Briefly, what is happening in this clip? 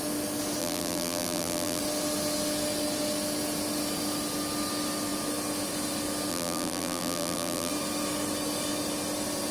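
Piranha ATC 1325 CNC router cutting MDF: a steady spindle whine of several held tones over the rushing noise of the cut and the dust extraction.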